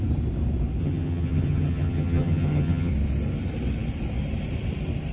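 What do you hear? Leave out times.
Car driving through traffic on a wet road, heard from inside the cabin: steady engine hum and tyre and road noise.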